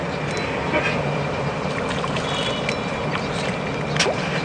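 Steady low background hum with a few faint splashes from a hooked tilapia thrashing at the water's surface.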